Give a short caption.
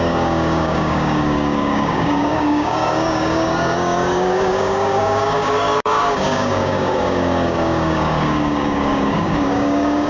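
Race car engine heard from inside the cockpit while lapping an asphalt oval.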